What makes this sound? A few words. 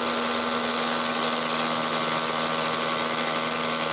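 cordless drill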